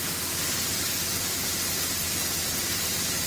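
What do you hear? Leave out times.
Grain auger running steadily as shelled corn flows from a gravity wagon into its hopper: an even rushing noise over a constant low hum.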